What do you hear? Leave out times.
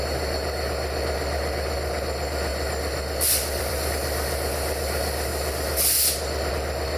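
Diesel locomotive engine idling steadily, with three short hisses of released compressed air.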